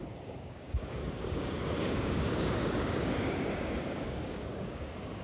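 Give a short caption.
Small waves breaking and washing up a sand beach, swelling and fading in several surges with the biggest late on. Wind is on the microphone.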